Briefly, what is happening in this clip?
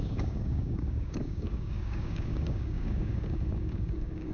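Sport motorcycle engine running at a steady pitch while riding, over a constant low rumble.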